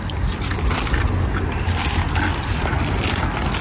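Eating candy: faint scattered crinkles and crackles of a small candy wrapper being handled, and chewing, over a steady low hum.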